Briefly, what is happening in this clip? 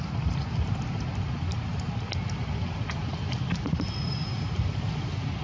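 Steady low outdoor rumble with a few sharp clicks scattered through it.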